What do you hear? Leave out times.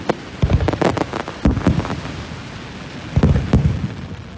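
Aerial fireworks display: shells bursting with many sharp bangs, with crackling between them.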